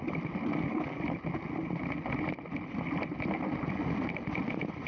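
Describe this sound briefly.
Mountain bike riding over a wet, rocky trail, heard through a bike-mounted action camera: a loud, steady rattle and rumble of tyres and frame on stones mixed with wind on the microphone.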